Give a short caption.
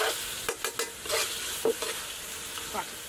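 A metal spoon stirring and scraping food frying in a metal pot, under a steady sizzle.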